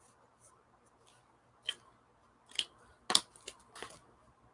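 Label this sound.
marker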